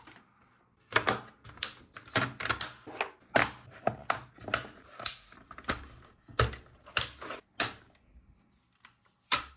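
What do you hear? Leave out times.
Hard plastic toy race-track pieces being handled and fitted together.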